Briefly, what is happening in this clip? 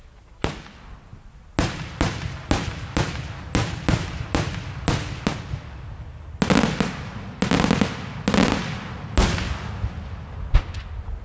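Daylight fireworks display: aerial shells bursting overhead in a rapid, irregular string of sharp bangs, each trailing off in echo.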